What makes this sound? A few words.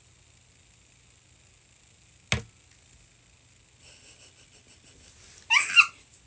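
laugh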